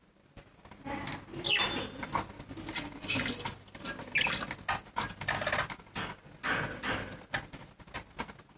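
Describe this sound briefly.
Caged budgerigar and zebra finch: faint scratchy clicking and tapping of small birds moving about the cage, with a few short, high, falling chirps scattered through.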